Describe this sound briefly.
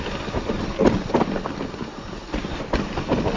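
Mountain bike clattering over rough trail: irregular knocks and rattles from the bike as it hits bumps, over a steady rush of tyre noise.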